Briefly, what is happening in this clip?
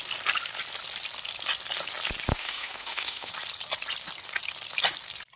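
Whole boiled eggs frying in oil in a steel wok.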